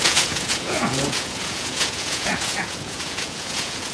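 Leaves and branches rustling with footsteps as someone pushes through dense forest undergrowth, with the loudest crackles in the first half second. Brief cry-like sounds come about a second in and again about halfway through.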